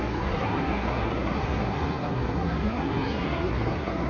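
Steady outdoor background rumble in an open stadium, with a few faint short high chirps about three seconds in.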